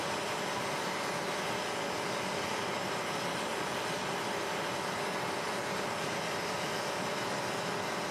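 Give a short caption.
Steady hiss of a hand-held propane torch flame, with a propane camp stove burner running beneath, heating a cast-aluminum part to aluminum-soldering temperature.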